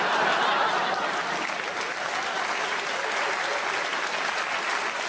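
Audience applauding steadily, strongest at the start and easing off slightly.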